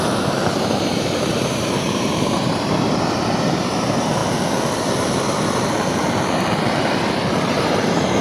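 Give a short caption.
Handheld brass LPG gas torch burning with a steady, unbroken hiss of gas and flame, its tone shifting a little now and then.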